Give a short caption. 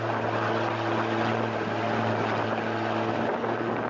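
Small motorcycle engine running steadily under way, with wind buffeting the microphone.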